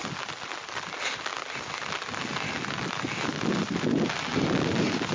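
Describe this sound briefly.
Rain pattering on an umbrella held over the camera: a steady hiss with many small drop ticks.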